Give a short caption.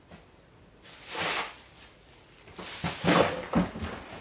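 Rummaging through cardboard moving boxes: irregular rustling, scraping and knocking as cardboard flaps and the packed clothes and items inside are pulled about and shifted.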